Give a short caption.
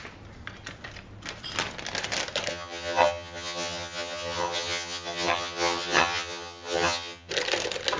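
Kitchen prep sounds: a soft trickle of liquid being poured into a dish.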